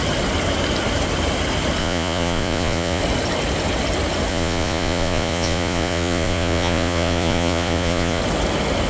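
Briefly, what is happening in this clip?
Steady outdoor background noise with no clear single event.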